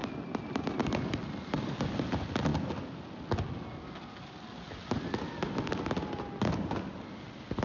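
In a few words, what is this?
fireworks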